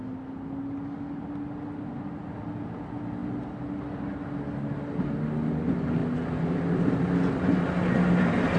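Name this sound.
electric locomotive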